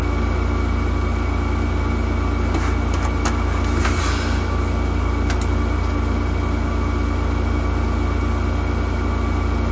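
Steady low hum and background noise of a computer setup picked up by a desk microphone, with a few faint computer-mouse clicks.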